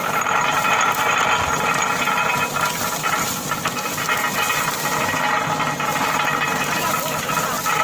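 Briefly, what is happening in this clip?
Belt-driven sugarcane crusher running steadily while cane stalks are fed into its rollers and crushed for juice.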